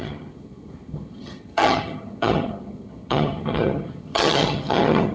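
A steel skewer-rest frame being set down and shifted on the grill's metal grid bars: a series of about five metal clanks and rattles a second or less apart.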